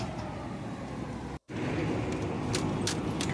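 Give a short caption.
Street traffic noise.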